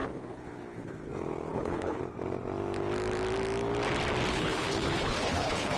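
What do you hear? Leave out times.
A modified pit bike's small single-cylinder four-stroke engine with an FMF exhaust is ridden hard, its pitch rising and dropping back over and over as the rider works the throttle and gears through the turns.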